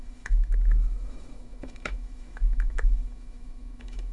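Light, irregular tapping clicks as yellow acrylic paint is dabbed onto cardboard with a makeup sponge, over a steady low hum.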